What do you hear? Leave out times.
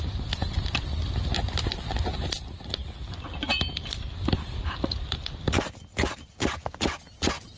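Knife slicing a red pepper on a wooden cutting board.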